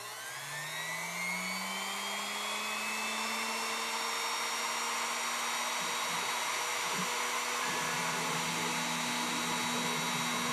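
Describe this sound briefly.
CNC router's spindle motor starting up.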